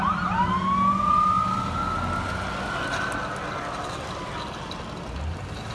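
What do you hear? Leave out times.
Police car siren.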